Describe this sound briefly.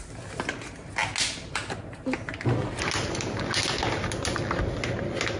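Plastic pouch of currants being torn open by hand: a run of sharp crinkles, crackles and rips.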